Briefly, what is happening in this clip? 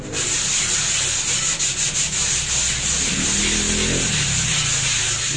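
Sandpaper rubbed by hand in rapid back-and-forth strokes over a wooden tabletop, stripping off the old paint and clear coat. The strokes stop briefly a few times.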